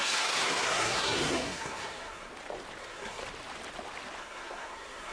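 Humpback whale blowing at the surface: one loud, breathy exhalation lasting about a second and a half, then the steady noise of open sea and wind.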